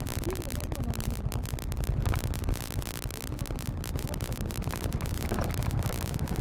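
Wind buffeting a microphone, a continuous rough, crackling rush over a low rumble.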